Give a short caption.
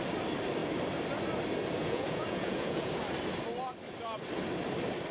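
Empty coal hopper cars of a freight train rolling past close by: a steady rumble and clatter of wheels on the rails.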